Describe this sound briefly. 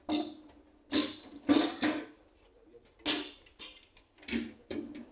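Sheet-metal side panel of an HP ProDesk 600 G1 tower case being laid on, shifted and refitted against the steel chassis: a dozen or so short metallic knocks, clicks and scrapes with quiet gaps between.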